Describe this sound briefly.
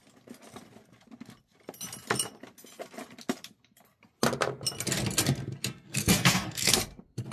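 Irregular knocks, thunks and clinks of hand work at an open furnace cabinet, as a multimeter and its test leads are set up against the sheet-metal panel.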